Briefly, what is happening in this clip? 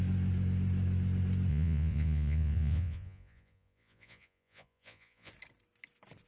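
A 1998 Volkswagen Jetta Mk3's VR6 engine idles steadily.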